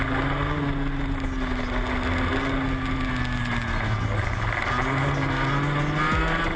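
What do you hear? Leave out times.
Two-stroke racing kart engine heard on board at speed, its pitch climbing and falling repeatedly as the driver accelerates out of corners and lifts into the next.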